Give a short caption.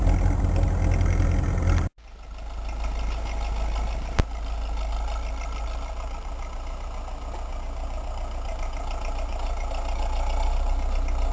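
Ursus C-4011 tractor's two-cylinder diesel engine running while pushing snow with a front blade, loud and close as heard from the driver's seat.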